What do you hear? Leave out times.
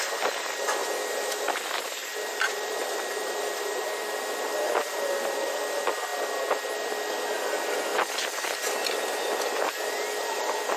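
Scattered light knocks and clicks over a steady hiss, as someone works at the rear of the lowboy trailer securing the load.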